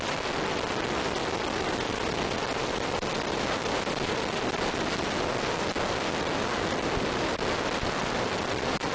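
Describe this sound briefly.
Steady, even rushing hiss picked up by an RC plane's onboard FPV camera in flight, with no clear motor tone showing through.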